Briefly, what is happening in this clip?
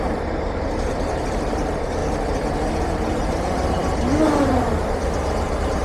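1996 Chevrolet 4500 tow truck running steadily while its hydraulic wheel-lift is lowered.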